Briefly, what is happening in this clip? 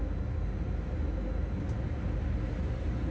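Locomotive running along the line, heard from inside its cab: a steady low rumble and hum, with a few short high squeaks.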